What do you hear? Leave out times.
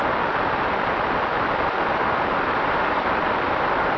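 Loud, steady rush of wind over the Volantex Ranger's onboard camera microphone in flight, with a faint steady propeller tone underneath.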